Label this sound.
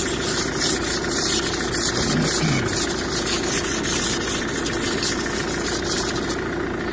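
ice scraping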